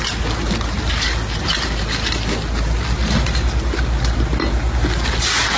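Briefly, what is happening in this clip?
Clear plastic bags crinkling and rustling as they are handled and opened, with irregular small clicks and knocks of the metal button badge parts inside.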